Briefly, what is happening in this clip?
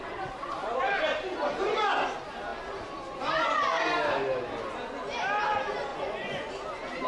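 Voices calling and shouting across a football pitch during play, in short bursts with several voices overlapping.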